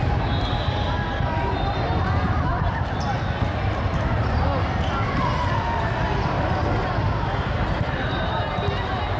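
Indistinct chatter of many voices echoing in a large gym hall, with balls bouncing on the hardwood floor.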